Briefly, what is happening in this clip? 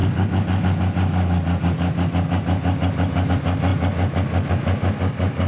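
A pulling vehicle's engine runs loudly and steadily.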